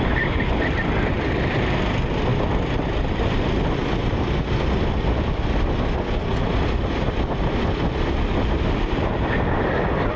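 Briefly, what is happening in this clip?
Go-kart engine running steadily under way, heard from on board the kart as a dense, rough, rattling noise.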